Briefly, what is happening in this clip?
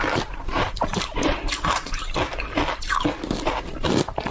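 Matcha-coated ice being bitten and crunched close to the microphone, with spoons scraping through the ice; two eating tracks are layered, making a dense, unbroken run of crunches.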